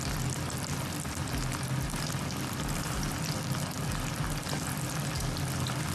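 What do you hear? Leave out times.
Breadcrumb-coated chicken pieces deep-frying in hot oil in a metal pan: a steady sizzle with fine crackling that gets busier later on, over a low steady hum.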